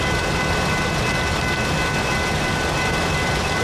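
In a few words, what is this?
engine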